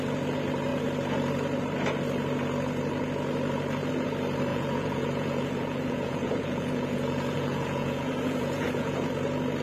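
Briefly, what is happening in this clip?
JCB 3DX backhoe loader's diesel engine running steadily at an even speed.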